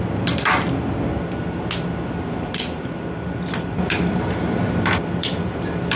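Hard plastic action-figure parts clicking and snapping as they are pried with a metal tool and pulled apart: irregular sharp clicks, the loudest about a second in.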